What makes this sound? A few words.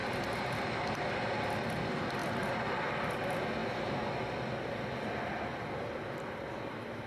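jet engine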